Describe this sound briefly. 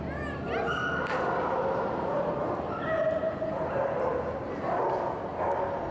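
Dogs barking and yipping again and again through the whole stretch, over the chatter of people around an agility ring.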